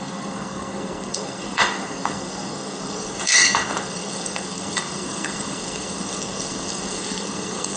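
Skewered chicken gilafi kebabs shallow frying in a pan with a steady light sizzle. A few sharp clinks against the pan come through it, the loudest two about one and a half and three seconds in.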